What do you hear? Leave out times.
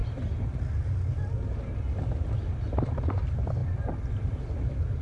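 Wind buffeting the microphone, a steady low rumble.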